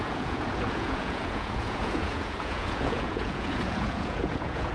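Steady rush of water pouring into the start pool at the top of a water slide.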